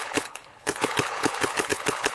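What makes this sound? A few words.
paintball gun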